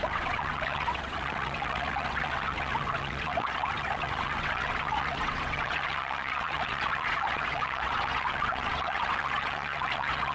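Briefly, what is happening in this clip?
Water pouring steadily from a railway water crane's spout and splashing onto a man standing beneath it and the ground below, a continuous rushing splash.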